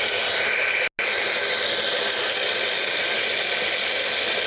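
Onion, tomato and curry leaves frying in hot oil in an aluminium pressure cooker: a steady sizzle, cut by a brief complete dropout about a second in.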